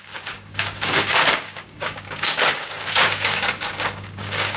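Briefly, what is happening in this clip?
Clear plastic wrapping crinkling and rustling as a rolled, vacuum-compressed mattress is unwrapped and handled.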